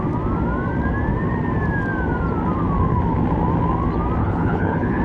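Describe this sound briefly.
Sirens from the marine police boats.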